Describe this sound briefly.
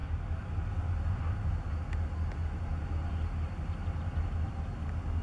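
Diesel freight locomotive running as it approaches under power.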